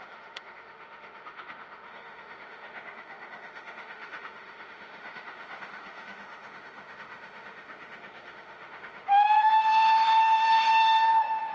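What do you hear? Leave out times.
A train of coaches rolling along the rails.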